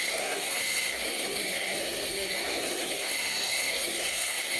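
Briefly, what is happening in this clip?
Electric dual-action (DA) sander with a 320-grit pad running at steady speed, its motor whining as it sands old paint down smooth on a motorcycle fairing.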